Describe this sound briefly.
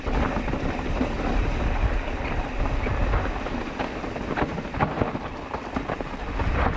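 Wind buffeting the action-camera microphone as a low rumble, with the rattle and repeated knocks of a mountain bike riding over rocky, chunky trail.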